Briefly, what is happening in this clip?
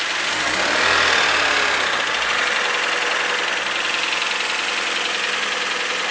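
Turbocharged Honda Civic EG engine running with a ticking noise, which the owner suspects comes from the valvetrain in the head or from a spun bearing.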